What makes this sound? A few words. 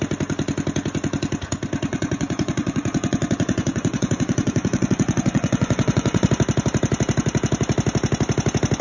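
small engine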